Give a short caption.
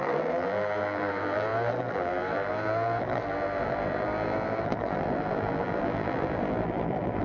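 Yamaha RD 80 LC's small two-stroke single-cylinder engine under way.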